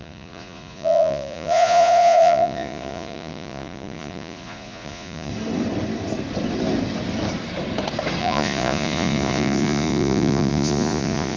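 Steam whistle of LMS 11456, an ex-Lancashire & Yorkshire Railway saddle-tank steam locomotive, giving a short toot and then a longer blast about a second in. The locomotive's running sound, wheels on the rails and its working, then swells as it draws close and holds steady.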